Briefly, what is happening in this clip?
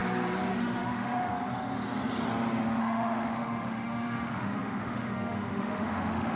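A pack of speedway standard saloon race cars racing, several engines running at once, their pitch falling and rising again as the drivers lift off and accelerate.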